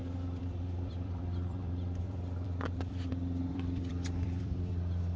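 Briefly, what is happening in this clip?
A steady low machine hum with a few faint clicks.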